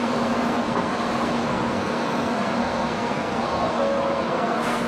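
N700A Shinkansen train standing at the platform, its onboard equipment and air-conditioning giving a steady hum: a low tone over an even rushing noise.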